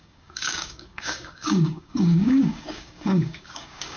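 Crisp raw napa cabbage stem being bitten and chewed, a run of sharp crunches. Short hummed voice sounds come between the bites.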